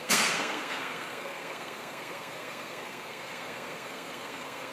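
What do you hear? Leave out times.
Compressed air hissing out of a pneumatic transfer press in sudden bursts.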